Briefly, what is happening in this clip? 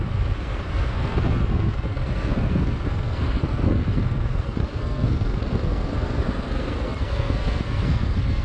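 Heavy wind rush buffeting the microphone of a Kawasaki KLR 650 at road speed, with the bike's single-cylinder engine running steadily underneath.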